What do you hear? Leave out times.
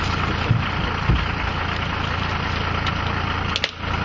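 A motor vehicle's engine idling with a steady low hum.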